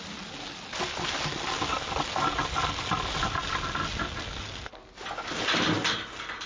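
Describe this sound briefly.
Dry fallen leaves crunching and crackling under a heavy roll of woven wire fence as it is dragged and rolled over them, with the footsteps of the person pulling it.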